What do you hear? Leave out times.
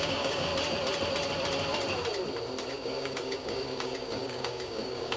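Juki industrial sewing machine stitching through leather.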